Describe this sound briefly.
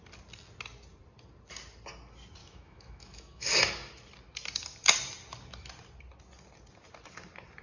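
Protective film and paper wrap being peeled off the back of a new Nothing Phone (2a): a run of crinkles, small rips and clicks as it is handled.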